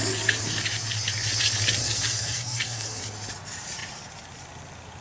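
Light clicking and rattling from a hand-held chalk line reel being handled while its line hangs as a plumb line, over a steady hiss and a low hum; the hum stops a little past halfway and the sound fades toward the end.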